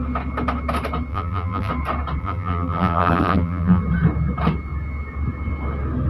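Brother DCP-T700W inkjet printer running a copy job: its mechanism whines steadily under a quick, irregular series of clicks and ticks, with a louder rushing sweep about two and a half seconds in.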